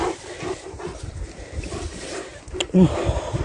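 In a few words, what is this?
dog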